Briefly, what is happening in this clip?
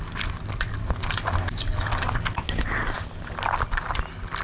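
Close-miked eating of saucy black bean noodles: wet slurping, chewing and lip smacks, with a few sharp clicks from a metal fork against the foil-lined tray.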